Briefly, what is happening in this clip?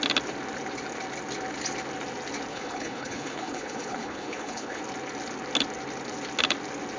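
Blueberries, butter and lemon simmering in a saucepan on medium-low heat: a steady soft bubbling hiss, with a few light ticks now and then.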